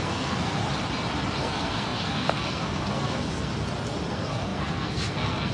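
Steady background noise: a low rumble with an even hiss over it, and one faint click near the middle.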